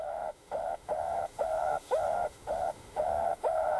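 Meerkats giving alarm calls at a ground predator closing in: a fast, regular run of short calls, about two to three a second, each sweeping up in pitch at the start and then holding steady.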